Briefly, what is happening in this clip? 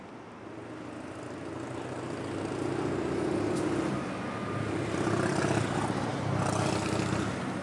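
Tokyu electric commuter train running by close on the depot tracks, a continuous rail rumble with a faint steady motor hum.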